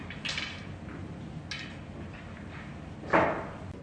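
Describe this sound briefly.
Carom billiard balls rolling on the table and striking the cushions and each other: a few light knocks.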